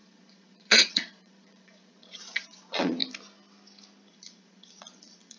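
Short breath and throat noises close to the microphone, about half a second in and again near the middle, then a few faint clicks, over a steady low hum.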